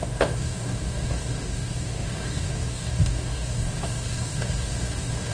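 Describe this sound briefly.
Onion rings sizzling steadily in grapeseed oil in a frying pan.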